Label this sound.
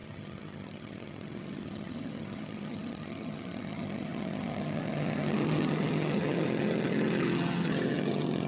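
motorcycle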